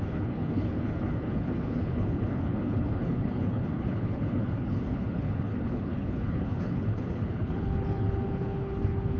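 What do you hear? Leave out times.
Valmet-Strömberg MLNRV2 tram heard from inside while running on street track: a steady rumble of wheels on rail.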